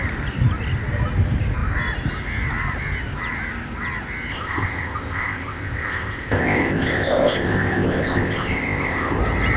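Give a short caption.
A dense chorus of many birds calling over a low rumble.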